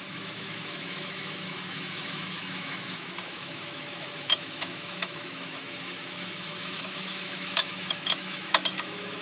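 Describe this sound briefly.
Steel wrenches clinking against the hydraulic hose fittings as the 37-degree JIC flare nuts on a backhoe boom cylinder are turned and tightened: scattered sharp metallic clicks.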